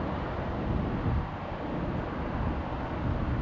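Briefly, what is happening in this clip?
Outdoor background noise: a fluctuating low rumble of wind on the microphone and passing traffic, with a few faint light clicks.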